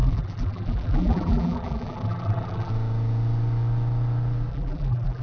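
Nissan 240SX S13's 2.4-litre four-cylinder engine through a loud aftermarket cat-back exhaust, pulling steadily at cruise. The drone breaks briefly about a second in and again near the end, like gear changes.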